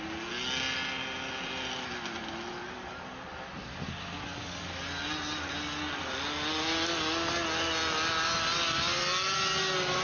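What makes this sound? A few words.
snowmobile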